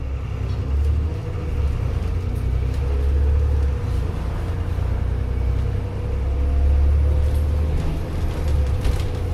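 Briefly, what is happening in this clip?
Dennis Trident Optare Olympus double-decker bus under way, heard from inside.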